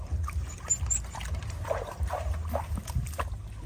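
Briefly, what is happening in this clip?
Water trickling and splashing with scattered light knocks, over a steady low hum.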